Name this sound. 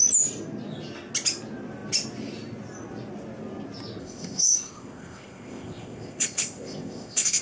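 sunbird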